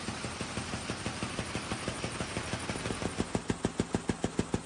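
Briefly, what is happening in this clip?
Flapping-wing bird drones running, their motor-driven wing mechanisms making a rapid mechanical rattle.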